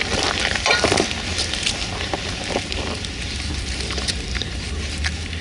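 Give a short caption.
Puppies rustling and pattering through grass and dry weeds.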